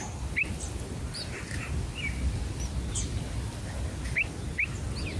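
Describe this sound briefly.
Red-whiskered bulbul chirps at the nest.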